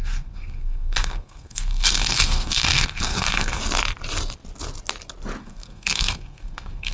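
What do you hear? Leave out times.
Dry, crunchy soap bar being crumbled and crushed by hand: crisp crackling and crunching as the brittle soap breaks into flakes.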